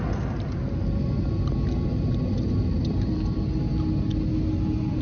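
Steady low rumble of an airliner's engines and airflow heard inside the passenger cabin, with faint scattered clicks. A steady hum joins about one and a half seconds in.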